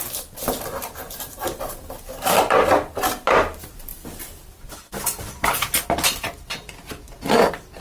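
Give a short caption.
An empty plastic canister being handled on a wooden workbench: rustling and scraping with a few sharp knocks.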